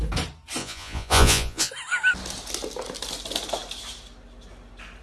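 A cat jumping from a dresser and crashing against a cardboard box in a closet: several knocks and thumps, the loudest a bang about one and a half seconds in.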